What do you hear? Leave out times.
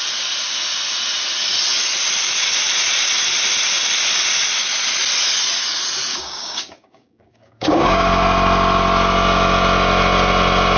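Small air compressor's electric motor and piston pump starting and running steadily.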